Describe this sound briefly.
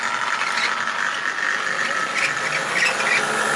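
Model railway train running on the layout's track: the locomotive's electric motor whirring and the wheels rolling, with a few clicks over rail joints.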